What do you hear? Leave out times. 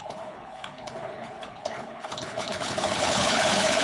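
Multi-needle embroidery machine stitching, its needle head clattering rapidly.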